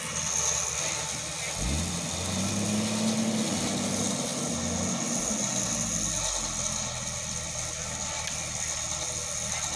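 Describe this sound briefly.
Winch on the front of an off-road Jeep running steadily under load, reeling in its cable to drag a fallen fir tree off the road, with a steady mechanical whine.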